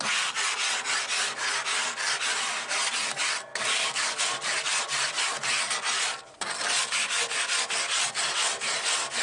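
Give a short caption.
Grill brush scrubbing back and forth across the grates of a Weber gas grill, a loud rapid scraping of quick strokes.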